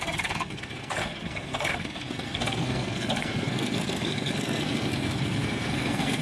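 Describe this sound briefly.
The engine of a pre-war vehicle running steadily and loud close by.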